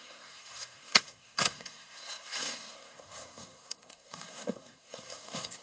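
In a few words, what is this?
knocks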